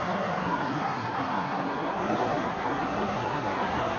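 Steady, even traffic noise from a nearby road, with no distinct passing vehicle standing out.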